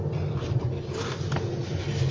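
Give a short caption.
Paper instruction sheets handled and pages turned.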